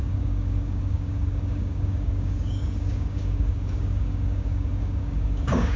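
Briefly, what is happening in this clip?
Interior of a Kawasaki–CSR Sifang C151A metro train: steady running rumble with a constant hum as it slows into a station.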